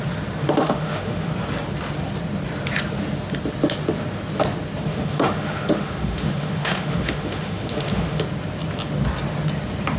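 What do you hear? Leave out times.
Plastic LEGO bricks clicking and rattling as they are handled and pressed together, in scattered short clicks over a faint steady low hum.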